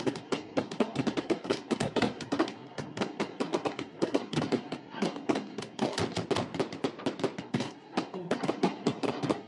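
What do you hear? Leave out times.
Fireworks going off close by.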